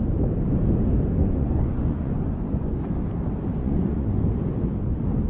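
Strong wind blowing on the microphone, with choppy sea surf breaking and washing over the rocks; a steady, rough noise heavy in the low end.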